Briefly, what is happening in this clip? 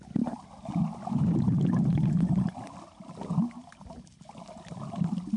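Muffled underwater noise from a camera held beneath the surface: low rumbling and sloshing of water that comes in uneven surges.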